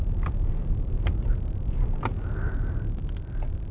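Scattered sharp clicks and taps of a Phillips screwdriver and screws working against the plastic steering column surround, with a short squeak about halfway through as a screw starts into its hole, over a low steady rumble.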